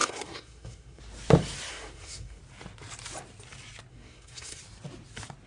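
Paper instruction booklets rustling and sliding as they are lifted out of a cardboard box. One sharp knock comes a little under one and a half seconds in, followed by faint light handling noises.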